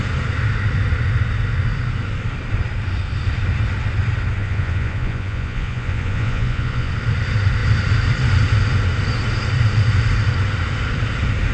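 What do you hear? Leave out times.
Wind rushing over a camera microphone in flight under a paraglider.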